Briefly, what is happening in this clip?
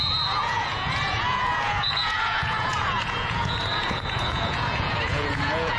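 Busy indoor volleyball hall: many voices talking and calling across the courts, with volleyballs being hit and bouncing on the hard court floor at intervals.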